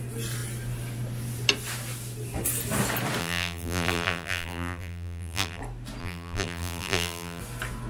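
Metal spoon and tableware clinking against ceramic dishes: several separate sharp clinks, over a steady low hum.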